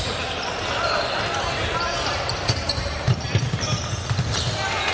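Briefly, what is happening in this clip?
Live game sound of a basketball being dribbled on a hardwood court, with indistinct shouts from players and onlookers echoing around a large hall.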